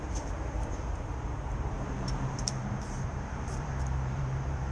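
Steady street traffic rumble with a low engine hum that strengthens about two seconds in, and a few light clicks.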